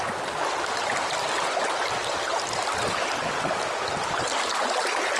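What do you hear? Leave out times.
Shallow river water flowing steadily around the legs of someone standing in it, with small splashes and trickles throughout.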